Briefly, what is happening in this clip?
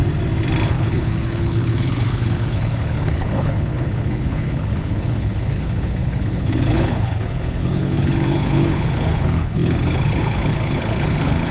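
Quad bike engines running and revving, the pitch rising and falling again and again as the throttle is opened and closed.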